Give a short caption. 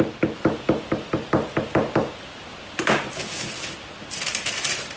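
A bench scraper chopping down through a slab of cookie dough onto the counter to divide it.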